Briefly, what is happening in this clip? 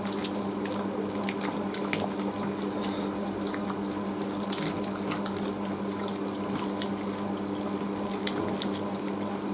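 Close-up eating by hand: wet chewing and lip smacking, with many small sharp clicks scattered throughout, over a steady low hum.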